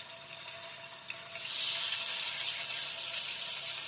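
Marinated chicken pieces sizzling as they fry in hot mustard oil in a kadhai. The sizzle jumps louder about one and a half seconds in as another piece goes into the oil.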